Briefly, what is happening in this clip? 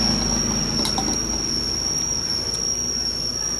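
A vehicle passing by.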